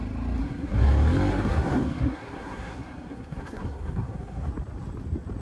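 Hero XPulse 200's single-cylinder motorcycle engine pulling away and accelerating, loudest about half a second in, then running steadily as the bike rides off at low speed.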